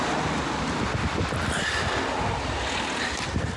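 Wind buffeting the microphone, uneven low rumbling gusts over a steady hiss.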